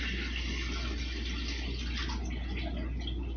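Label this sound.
water pouring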